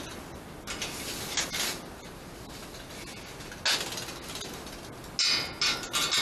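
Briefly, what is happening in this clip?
Steel tape measure handled against a bent metal-tube frame: a handful of sharp clicks and clinks.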